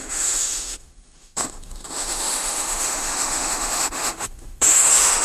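Ink brush strokes dragged across paper, heard through a contact microphone fixed to the sheet: a short scratchy stroke, a pause, a long stroke of about three seconds, then a louder stroke near the end.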